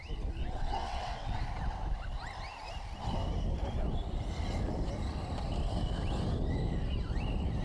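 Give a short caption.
Wind buffeting the microphone in a loud low rumble, with the motors of battery-electric RC cars whining faintly and rising and falling as they drive around a dirt track.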